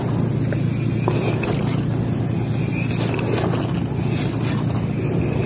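Small spinning reel, a Ryobi Smurf 1000, being cranked through a lure retrieve: a quiet steady hiss with soft, scattered clicks.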